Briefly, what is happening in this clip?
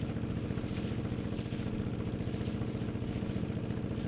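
Engine of a wooden motorboat running steadily under way, with water rushing and splashing against the hull.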